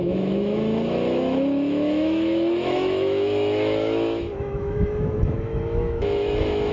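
Ford Mustang drift car's V8 engine revving up under hard acceleration, its pitch climbing steadily for about five seconds as heard inside the caged cabin. Then it holds at high revs while the car slides.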